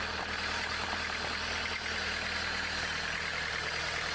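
Volkswagen diesel engine, freshly swapped into a minivan, idling steadily with the hood open.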